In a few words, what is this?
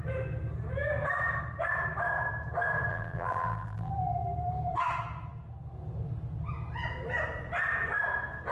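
dog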